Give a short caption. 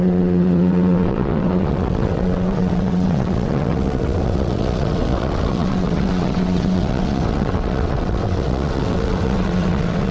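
Boat's outboard motor running at a steady high speed, with rushing water and wind over it.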